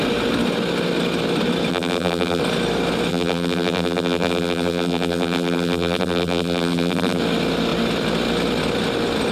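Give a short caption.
Racing kart's newly fitted engine being run in, heard close up from on board.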